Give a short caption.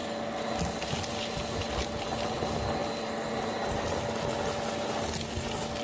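Hoover vacuum cleaner motor switched off and winding down.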